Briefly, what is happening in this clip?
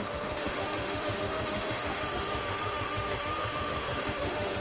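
Pedal-powered smoothie-bike blender running: the spinning bike wheel drives the blades in a Blendtec jar as they blend a berry smoothie, giving a steady whirring drone whose pitch wavers slightly with the pedalling.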